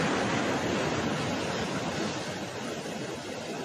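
Ocean surf breaking on a beach: a steady rush of waves that starts abruptly and slowly fades.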